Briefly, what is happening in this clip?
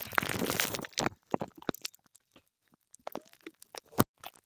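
Crackling, crunching handling noise on the camera's microphone as it is turned around in the hand.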